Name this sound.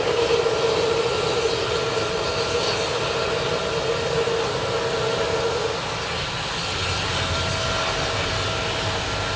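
jet engine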